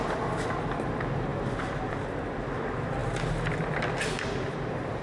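Steady background noise with a low hum, and a few faint clicks, a small cluster of them about three and a half seconds in.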